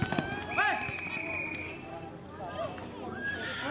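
People shouting and calling out during a pickup basketball game on an outdoor court. About a second in, one long high-pitched call is held for more than a second.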